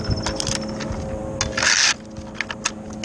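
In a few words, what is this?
handsaw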